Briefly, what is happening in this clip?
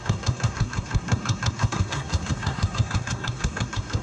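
Single-cylinder diesel engine of a walk-behind two-wheel hand tractor chugging steadily under load while it plows a paddy field, with a rapid, even firing beat.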